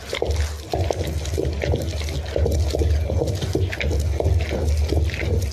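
Hand-turned stone pestle rolling in a traditional stone grinding mortar (rubbuva kallu), grinding grated coconut, green chillies and fried shoots with a little water into a wet paste. Stone rumbles on stone in a low, rhythmic way, with wet squelching from the paste.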